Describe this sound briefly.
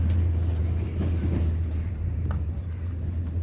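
A steady low rumble of running machinery or an engine.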